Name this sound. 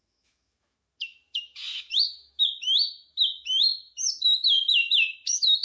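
songbird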